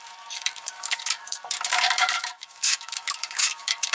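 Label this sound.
impact wrench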